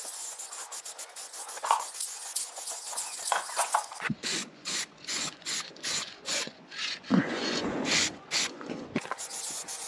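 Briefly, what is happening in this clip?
Aerosol spray paint can: quick rattling strokes as the can is shaken.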